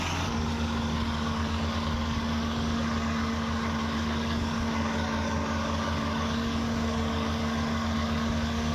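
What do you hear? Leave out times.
Belarus tractor's diesel engine running hard under load while pulling a trailer heaped with sugarcane out of soft ground. The engine sound is steady.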